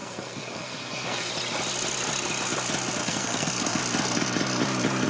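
Snowmobile engine running with a rapid, even pulse, growing gradually louder.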